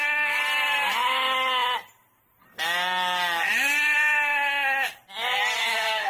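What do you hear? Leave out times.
Sheep bleating over and over, each call wavering up and down in pitch, in runs of two or three calls with brief pauses between them.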